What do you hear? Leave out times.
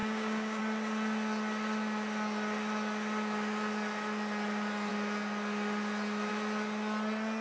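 Electric random orbital sander running steadily as it sands Azek cellular PVC trim with 120-grit paper: a constant motor hum whose pitch shifts only slightly.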